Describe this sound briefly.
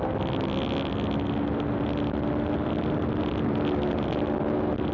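Aprilia Tuono V4 1100 Factory's V4 engine running under way, its pitch climbing and easing off several times with the throttle. Rushing wind and road noise sit beneath it.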